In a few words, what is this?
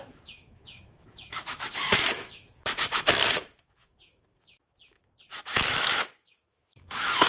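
nail gun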